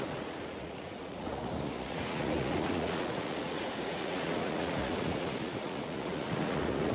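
Ocean surf washing in, a steady rush that swells and eases every few seconds as waves break.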